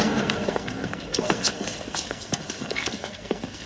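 Footsteps of several people walking on a stone floor in a large echoing hall: many irregular taps and scuffs, with one loud knock just after the start.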